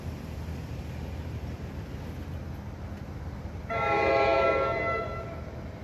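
An NJ Transit ALP-45A locomotive's multi-note air horn sounds one blast of under two seconds, starting a little past the halfway point, as the train approaches the grade crossing. It is a warning for the crossing. A steady low rumble runs underneath.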